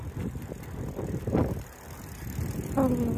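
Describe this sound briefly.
Riding a bicycle on a paved path: wind rumbling on the microphone and the bike's rattle and tyre noise.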